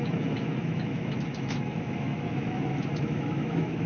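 Tractor engine running steadily, heard from inside the cab while towing a loaded trailer on the road, with an even low hum.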